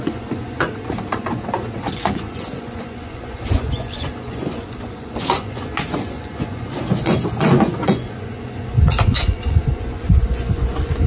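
Scattered light metal clicks and clinks of a wrench working bolts on a utility vehicle's frame, with a louder cluster of knocks about two-thirds of the way through. Wind rumbles on the microphone in the last few seconds.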